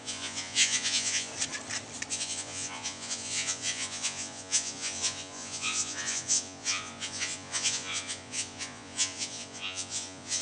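Young puppies scrabbling in a cardboard box: a quick, irregular patter of small claws scratching on cardboard and cloth.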